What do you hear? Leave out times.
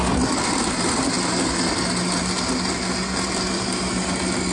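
Countertop blender running at full speed, pureeing chunks of beetroot, mango and ginger in water. Its motor hum holds steady under the loud whirring.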